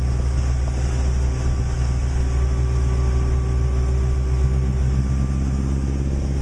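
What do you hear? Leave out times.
Motorboat engine running steadily under way, with wind and rushing water.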